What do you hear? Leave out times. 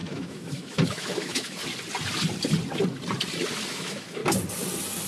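Waves sloshing and slapping against a small boat's hull, with scattered knocks and clicks.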